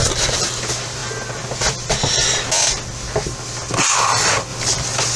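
Handling of a cardboard box and its contents: short rustles and scrapes as the box and items are moved about, over a faint steady low hum.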